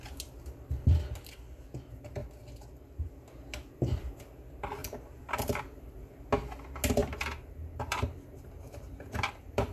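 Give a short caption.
Irregular clicks and knocks of a Monster Blaster Black speaker's plastic housing and parts being handled during disassembly.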